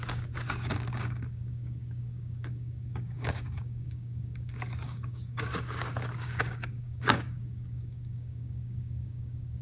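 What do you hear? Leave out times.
Plastic retail packaging crinkling and rustling in the hands, in short irregular bursts with a few sharp clicks and taps, over a steady low hum.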